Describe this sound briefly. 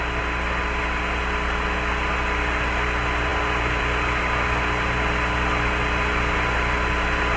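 Steady hiss and hum of an open air-to-ground radio channel between transmissions, with faint steady tones running underneath.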